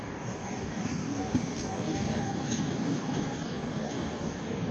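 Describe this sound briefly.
Yellow NS double-deck electric passenger train running past along the platform.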